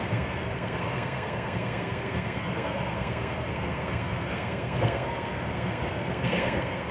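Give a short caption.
Steady running noise of a moving passenger train, heard from inside the coach, with occasional short clicks and knocks scattered through it.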